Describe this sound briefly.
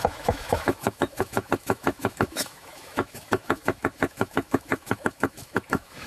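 A knife chopping red onion on a wooden cutting board.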